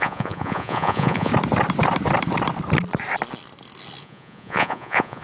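Irregular clicks, taps and rubbing from a hand working close to a fly reel with the phone pressed against it, and a high hiss that cuts off suddenly about four seconds in.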